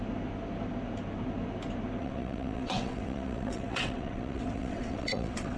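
Three sharp clicks, spaced about a second apart and the last one rattling briefly, over a steady low hum: handling sounds as the radio transmitter is picked up.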